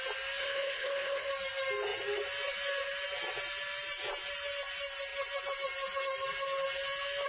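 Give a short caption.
Handheld rotary tool spinning a small round bit against a copper bowl to clean off dark oxide.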